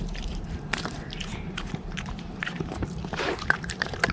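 Jack Russell terrier chewing a wooden stick: scattered small crunches and cracks of wood.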